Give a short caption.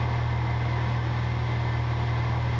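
Single-engine light aircraft's piston engine and propeller droning steadily, heard from inside the cockpit. The pitch and level hold steady throughout.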